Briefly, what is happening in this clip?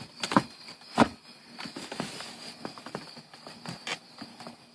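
Loose BMW gear shift lever being worked by hand, giving irregular clicks and clunks as it knocks about in its mount.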